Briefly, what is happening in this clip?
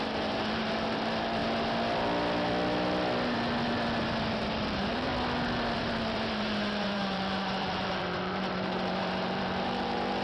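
Sport motorcycle engine under way against heavy wind rush. The engine note rises and falls with the throttle.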